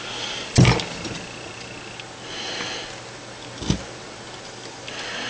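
Holt lever-action grease gun being handled: a sharp knock about half a second in and a lighter knock about three and a half seconds in, with three faint hisses between them.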